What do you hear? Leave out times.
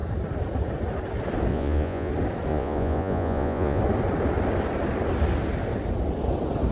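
Ocean surf breaking and foam washing up a sandy beach in a steady wash.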